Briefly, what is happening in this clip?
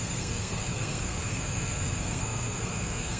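Evening outdoor ambience: a steady, high-pitched insect chorus of crickets over a low rumble.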